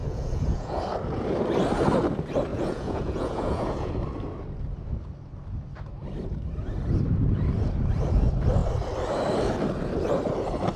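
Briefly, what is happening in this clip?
Arrma Outcast 8S EXB electric RC truck driving through brush and dirt, its tyres and body crashing through bushes with rustling and crackling branches, in two louder stretches.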